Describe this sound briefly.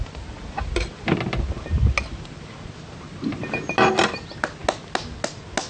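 Kitchenware being handled: irregular clinks and knocks of utensils against dishes and glass, several leaving a short, high ringing tone, with a few heavier knocks.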